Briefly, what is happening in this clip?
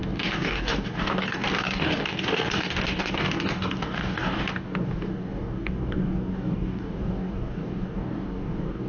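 Plastic shredded-cheese bags crinkling as cheese is shaken and sprinkled out of them, in three spells of rapid crackling, with a low steady hum underneath.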